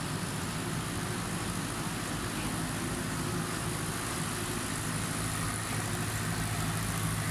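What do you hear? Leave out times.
Diesel farm tractor engine running steadily at low revs as the rail-mounted tractor tows cable-drum trolleys along the track, heard inside a concrete railway tunnel.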